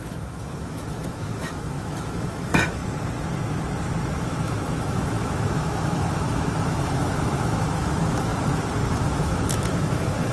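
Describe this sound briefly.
Electric furnace's blower running steadily with the heat strips on, broken by several sharp metal clicks and knocks as the cover plate and tools are handled.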